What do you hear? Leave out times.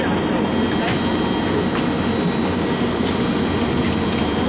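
Inside a city bus: steady low engine hum and cabin rumble.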